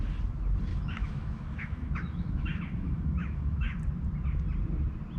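A bird calling in a run of short, falling notes, about two a second, over a low rumble of wind on the microphone.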